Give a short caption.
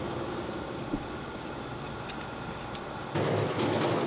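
Steady mechanical hum and hiss of workshop background noise.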